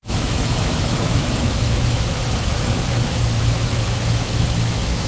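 Jet fountain spraying into a pond: a steady rushing hiss of falling water, with a low steady hum underneath. It starts abruptly just after a moment's silence.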